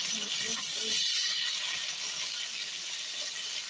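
Hot oil in a pan sizzling hard as small snails are dropped in, the oil flaring up into flames, with a louder surge of sizzling about a second in.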